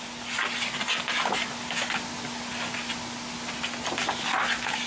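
Page of a hardcover picture book being turned by hand: scattered paper rustles and small handling clicks, the loudest about four and a half seconds in, over a steady low hum.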